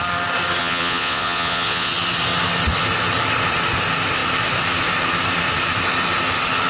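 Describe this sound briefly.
Onboard sound of a motorcycle riding at speed: the engine runs at steady high revs under a constant rush of wind.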